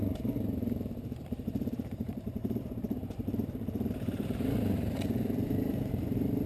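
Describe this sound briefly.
Adventure motorcycle engine running while the bike is ridden over a gravel trail, recorded on the bike itself.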